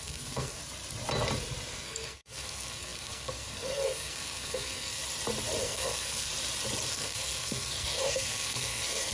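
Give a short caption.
Food sizzling in a nonstick pan as fried cauliflower florets are stirred into a spiced tomato masala with a slotted wooden spatula. The steady sizzle is broken by scrapes and knocks of the spatula against the pan.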